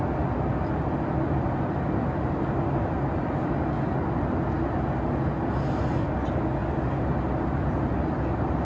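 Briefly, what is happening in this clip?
Steady cabin noise of a Boeing 737 MAX 8 in flight: the constant hum of its CFM LEAP-1B engine and the rush of air past the fuselage, heard from a window seat beside the engine.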